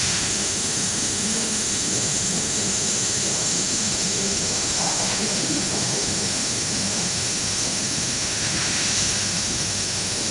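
500 W fiber laser cutting head cutting 5 mm black steel plate: a steady hiss of assist gas blowing from the nozzle through the cut.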